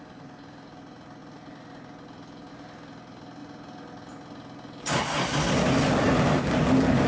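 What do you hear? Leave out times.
Kioti CS2410 compact tractor's diesel engine being started in a semi-cold start, its block heater plugged in.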